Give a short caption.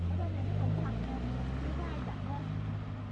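Lexus RX SUV pulling out of a driveway and driving off, its low engine hum shifting in pitch over a steady low rumble, with faint voices.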